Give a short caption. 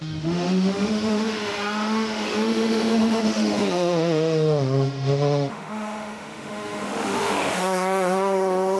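Peugeot 206 rally car driven hard on a tarmac special stage, its engine revs climbing and dropping again and again through gear changes and lifts.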